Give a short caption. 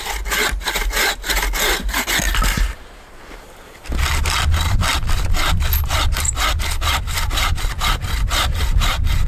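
Wooden frame bow saw cutting through a small log in quick, even back-and-forth strokes.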